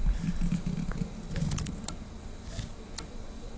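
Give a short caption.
About five sharp, separate clicks over a faint background.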